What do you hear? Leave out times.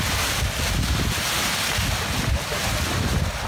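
Wind buffeting the microphone in uneven gusts on the bow of a sailboat under way, with water washing along the hull.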